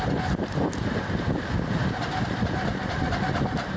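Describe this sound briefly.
Wind buffeting the microphone of a camera on a moving bicycle, with a low rumble of tyres on asphalt.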